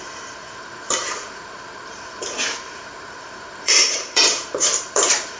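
Kitchen dishes and utensils clattering: two light knocks, then four louder sharp clanks in quick succession about three and a half seconds in, each with a short ring.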